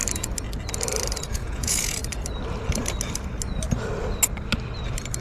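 Spinning reel clicking irregularly, several clicks a second, while a hooked carp is played on the line.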